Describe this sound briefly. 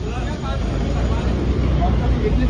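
Steady low rumble of idling vehicle engines at a fuel station, with faint voices in the background.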